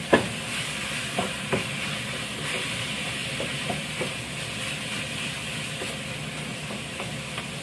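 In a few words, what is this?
frying pan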